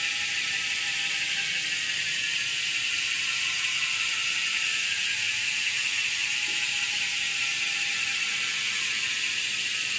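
Deep-section carbon rear wheel of a road bike spinning freely on a repair stand, its freehub ticking so fast it runs together into a whir, slowly dropping in pitch as the wheel coasts down.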